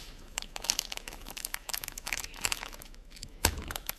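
Thin clear plastic film crinkling and crackling as it is picked and peeled off a 2x2 speed cube, with one sharper click near the end.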